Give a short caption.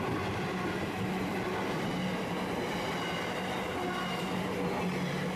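Loaded container wagons of an intermodal freight train rolling past at speed: a loud, steady rumble of steel wheels on rail, with steady humming and ringing tones running through it.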